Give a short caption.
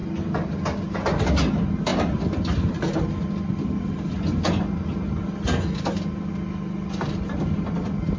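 A steady low motor hum, like an idling engine.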